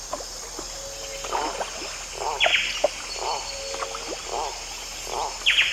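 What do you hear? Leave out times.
Amazon rainforest wildlife chorus.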